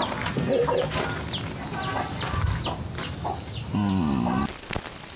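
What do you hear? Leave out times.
Chickens in the background.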